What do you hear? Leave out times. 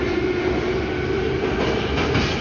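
Metro train heard from inside the car as it pulls out of a station and accelerates.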